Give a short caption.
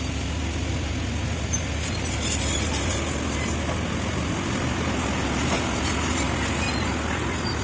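Diesel engine of a Sumitomo hydraulic excavator running with a steady low drone.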